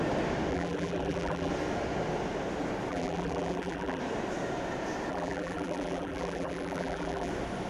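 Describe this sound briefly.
A steady, loud rumbling din of city noise with no distinct knocks or voices standing out.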